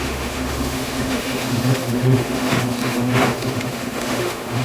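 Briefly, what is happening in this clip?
Steady low buzzing drone of a mass of black-backed hornets flying around their disturbed nest.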